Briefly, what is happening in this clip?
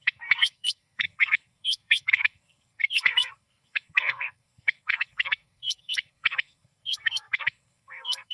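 Common quail calling over and over.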